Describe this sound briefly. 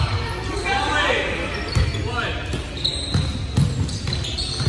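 Basketball game on a hardwood court: the ball bouncing and players' and spectators' voices, echoing in a large gym.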